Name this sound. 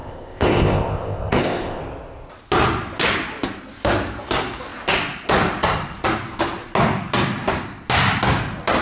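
focus mitt strikes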